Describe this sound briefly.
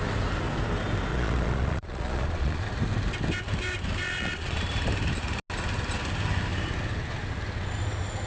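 Busy street traffic: a steady low engine rumble from CNG auto-rickshaws and other vehicles, with short horn toots sounding again and again.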